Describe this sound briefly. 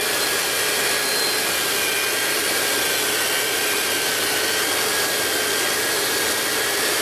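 Dumore toolpost grinder running, its wheel grinding a spinning 60-degree lathe center to true it up. A steady hiss with a faint, slightly wavering high whine.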